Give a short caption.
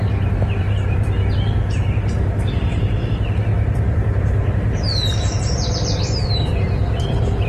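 Small songbirds chirping in the trees.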